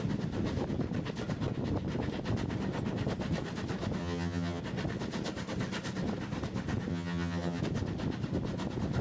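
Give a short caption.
Steam-hauled train running at speed, heard from an open carriage window: a loud, continuous rattle of rapid beats over a rushing noise, holding steady throughout.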